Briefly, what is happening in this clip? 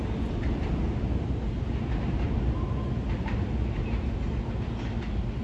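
New York City subway train running loudly on the tracks: a dense, steady rumble with scattered faint clicks.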